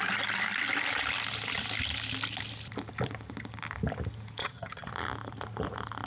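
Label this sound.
pouring water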